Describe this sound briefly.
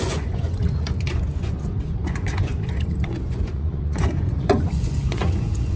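Tap water running and splashing into a plastic colander of live giant river prawns in a stainless steel sink, as hands stir and rinse them. A few sharp knocks and clatters of shells and colander against the sink.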